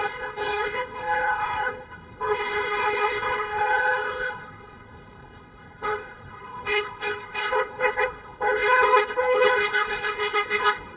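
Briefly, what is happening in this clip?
Car horns honking repeatedly: a few long blasts.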